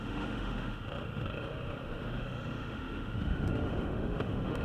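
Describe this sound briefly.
Dirt bike engine running as the bike pulls off and rides at low speed, the revs rising and falling.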